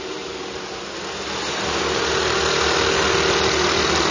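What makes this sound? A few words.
robot vacuum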